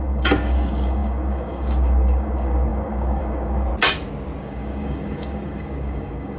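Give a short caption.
Metal cutlery clinking against dishes while eating pasta.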